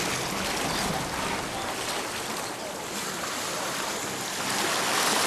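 Wind buffeting the microphone over small waves lapping and splashing against a rock jetty, a steady rush that gets a little louder near the end.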